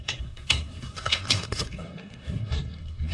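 Chrome bathtub spout being turned by hand onto its threaded, Teflon-taped pipe adapter: irregular clicks and scrapes of the metal threads and of hands on the spout, a few a second.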